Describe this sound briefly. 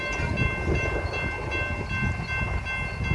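Railroad crossing bell ringing steadily while the crossing gates rise, with a low rumble underneath.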